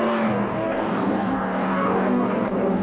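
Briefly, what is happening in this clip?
Racing sports-car engines running hard as cars lap the circuit and pass, the engine pitch holding, stepping between levels and rising as they accelerate.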